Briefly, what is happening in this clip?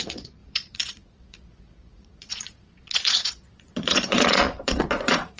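Hands unpacking plastic tubs and glitter tubes from a cardboard box.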